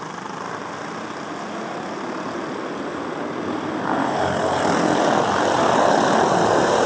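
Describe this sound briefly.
A pack of go-karts with 5 hp Briggs & Stratton engines running together around a dirt oval.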